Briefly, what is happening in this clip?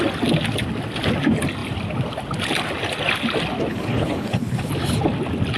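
Wind buffeting the microphone and sea water slapping against a small wooden boat's hull, uneven and gusty.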